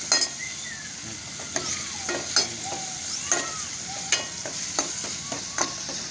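Tomato, onion and ginger sautéing in oil in an aluminium pot with a steady sizzle, while a metal spoon stirs and knocks against the pot about once a second.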